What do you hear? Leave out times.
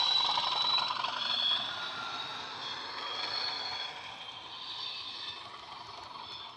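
Sound decoder in a Bachmann OO-gauge Class 37 model locomotive playing its diesel engine sound through an upgraded double iPhone speaker, mixed with the running noise of the model train on the track.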